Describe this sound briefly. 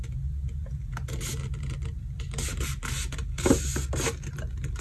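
Glossy paper fold-out insert being handled and unfolded.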